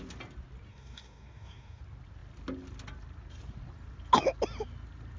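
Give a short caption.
A person coughing in two short bouts of two or three coughs each.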